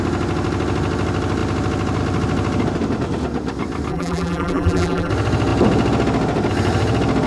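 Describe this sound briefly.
International Scout 80's four-cylinder engine running after years of sitting, with an exhaust leak; it seems not to fire on all cylinders.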